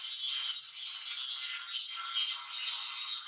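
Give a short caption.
Handheld electric angle grinder grinding a steel blade: a steady, high-pitched hiss of the disc on the metal.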